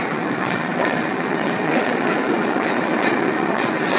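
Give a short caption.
Class 47-hauled passenger train rolling past, its wheels clicking over rail joints in a steady rhythm.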